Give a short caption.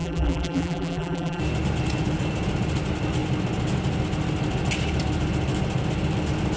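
Diesel locomotives, Ohio Central GE B23-7R units, rolling slowly past with a steady low engine rumble and scattered clicks from the wheels.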